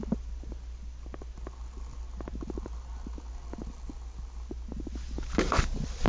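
Handling noise from a hand-held camera: soft, irregular low knocks and rubs over a steady low hum, with a few louder bumps near the end.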